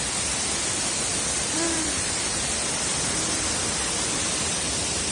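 Water spilling over a small stepped cascade into a pond: a steady rushing.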